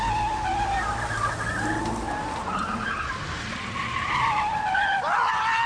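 Car tyres squealing in one long, wavering screech as the car takes off hard, with a low rumble underneath.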